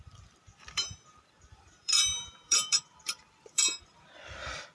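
Several light metallic clinks with a short ring, a steel spanner being picked up among hand tools; the loudest comes a little over one and a half seconds in. A brief rustle near the end.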